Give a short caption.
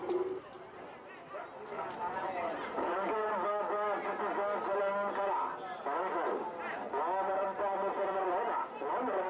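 Loud voices shouting and talking almost without pause.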